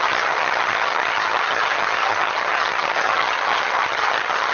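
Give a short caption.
A large audience of children and adults applauding.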